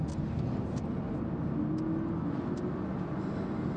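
Engine and tyre noise inside a Pontiac's cabin as the car accelerates away from an intersection onto a highway. It is a steady sound, with a faint engine tone rising slightly partway through.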